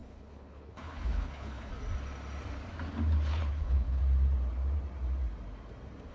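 A Ford F-150 pickup driving past on a dirt track: a low engine rumble that swells to its loudest around three and a half to four and a half seconds in, then fades.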